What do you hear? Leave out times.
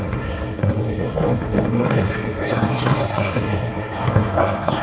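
Basketball dribbled and bouncing on an indoor court during a youth game, with many separate bounces.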